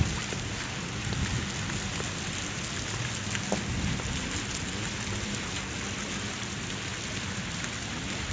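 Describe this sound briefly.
Ground-level fountain jets splashing onto wet paving: a steady, rain-like patter of falling water, with a low rumble underneath and a few scattered clicks.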